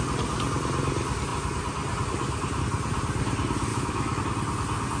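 Motorbike engine running steadily at an even speed, with a fast, regular pulsing beat.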